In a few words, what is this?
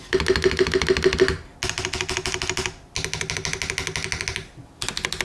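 mechanical keyboard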